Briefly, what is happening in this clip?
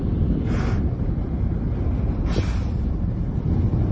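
Loud steady rumble of wind on the microphone.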